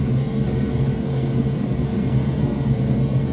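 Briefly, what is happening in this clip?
Steady whirring of an electric blower fan with a constant low hum.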